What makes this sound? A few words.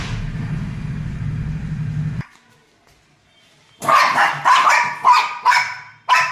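dog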